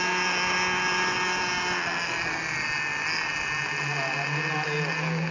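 O.S. MAX-46FX-H two-stroke glow engine and rotors of a Hirobo Lama SA-315B scale RC helicopter, hovering low and then settling onto its skids about one and a half seconds in, after which the engine note drops a little and runs on steadily.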